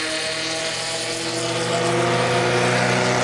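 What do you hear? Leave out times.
Formula 5000 open-wheel race cars' V8 engines at racing speed, several cars passing one after another. Their engine notes rise as they accelerate and step through the gears and fall away as each car goes by.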